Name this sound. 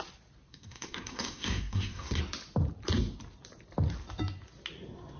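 slime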